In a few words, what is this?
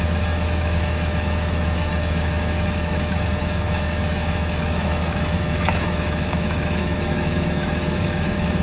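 cricket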